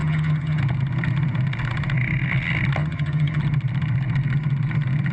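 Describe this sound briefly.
Steady road traffic noise with a continuous low engine hum, heard from a moving bicycle ride.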